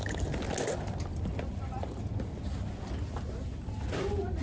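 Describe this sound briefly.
Grocery-store background of a steady low rumble and faint voices.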